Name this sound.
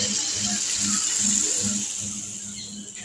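frying oil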